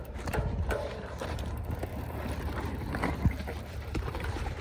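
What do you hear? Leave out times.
Mountain bike being ridden over rough ground: wind buffeting the microphone, tyre noise and a dense rattle of small clicks and knocks from the bike.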